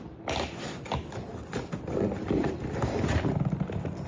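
Hands handling and pulling at a parcel's packaging: irregular rustling and scraping with sharp knocks, the loudest about half a second in and again about two and a half seconds in.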